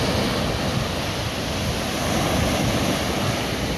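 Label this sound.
ocean waves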